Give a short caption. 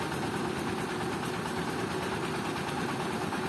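Mobile rice mill running: its diesel engine drives the rice-hulling machinery with a loud, steady mechanical drone that does not change.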